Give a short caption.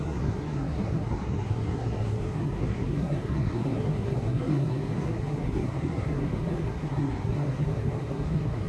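Steady low rush of Airbus A380 cabin noise in cruise flight.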